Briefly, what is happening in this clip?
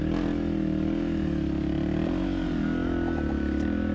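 Dirt bike engine revving up and down under load on a steep, slippery rock climb, its pitch wavering continuously as the throttle is worked.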